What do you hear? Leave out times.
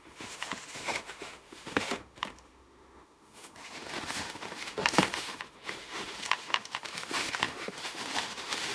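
Toy packaging being handled and opened by hand.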